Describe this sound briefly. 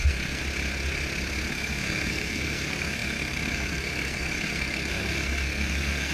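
Onboard sound of a racing go-kart driven at speed: its engine running continuously under load with a high whine over a low chassis rumble.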